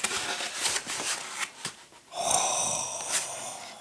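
Cardboard box flaps pulled open, rustling and crackling. A little past two seconds in, a long, breathy gasp of amazement that fades away.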